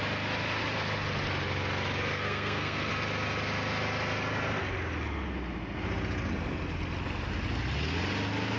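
ZAZ-968M's air-cooled V4 engine running hard at high revs as the car pushes through mud, over a steady hiss of mud and water splashing at the wheels. The revs fall off about five seconds in and climb again near the end.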